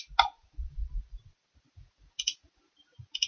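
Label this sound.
computer mouse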